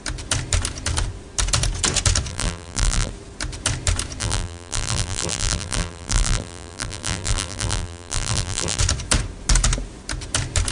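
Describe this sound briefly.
Computer keyboard typing: a fast, steady run of key clicks with brief pauses between groups of strokes.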